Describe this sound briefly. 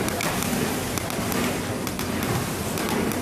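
Battery packing machine, a film-fed flow wrapper, running steadily with a dense clatter of irregular clicks and clacks as batteries are fed along its conveyor.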